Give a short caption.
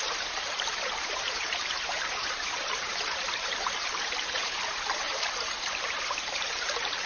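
Running water: the steady rush of a stream, with no change in character.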